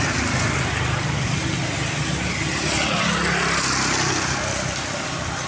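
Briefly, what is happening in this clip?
Road traffic on a wet road: passing trucks, cars and motorbikes with their tyres hissing through surface water over a steady background hiss.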